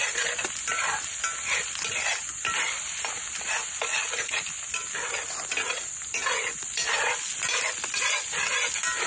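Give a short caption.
Scrambled eggs sizzling in a skillet over a campfire while a spatula stirs them, with many short, irregular scrapes of the utensil against the pan.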